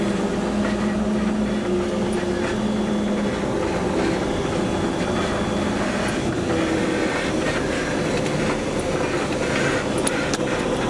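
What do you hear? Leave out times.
Engine and road noise inside the cabin of an MRAP armoured truck driving on a rough dirt road. A steady loud hum whose pitch shifts, with frequent small rattles and knocks from the vehicle's body.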